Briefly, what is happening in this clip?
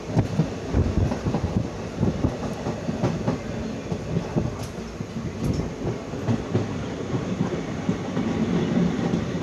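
Passenger train running along the track, heard from an open coach doorway: a steady rumble with the wheels clattering on the rails, and wind buffeting the microphone.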